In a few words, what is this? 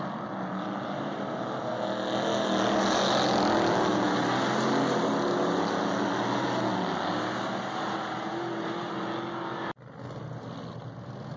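race car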